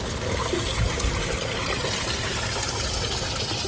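Steady trickle of running water, with a single low bump about a second in.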